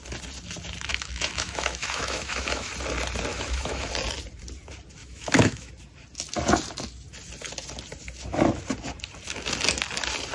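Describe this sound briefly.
Soft gym chalk and cornstarch being crushed: a dense run of crunchy, powdery crackling.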